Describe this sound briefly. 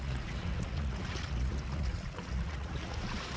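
Wind buffeting the microphone in a heavy, fluttering rumble, over water washing and splashing against a kayak hull as it is paddled out through choppy shallows.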